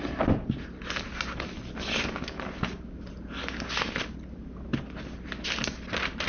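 Thin Bible pages being leafed through, rustling softly and unevenly, with a few sharper clicks and flicks as they turn.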